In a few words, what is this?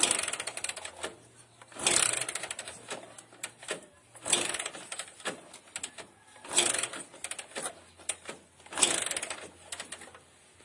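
motorcycle kick-start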